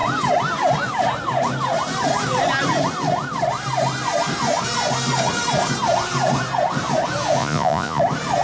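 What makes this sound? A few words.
siren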